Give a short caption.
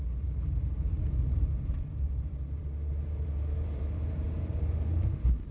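Car running on the road, heard from inside the cabin.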